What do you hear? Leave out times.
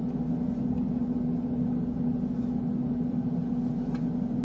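A steady low hum with one constant tone, unchanging throughout.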